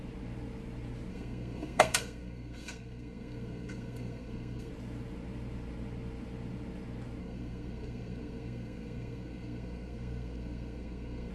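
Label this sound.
hum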